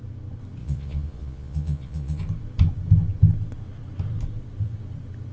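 Scattered soft clicks of a computer keyboard and mouse, irregular and a few per second, over a low hum.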